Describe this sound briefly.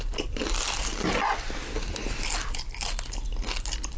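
Close-miked eating: a person biting and chewing fried food, many short crunchy sounds in an uneven stream.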